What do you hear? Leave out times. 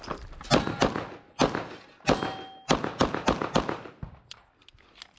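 Semi-automatic pistol fired in rapid strings of shots during a timed USPSA stage, the bursts broken by short pauses.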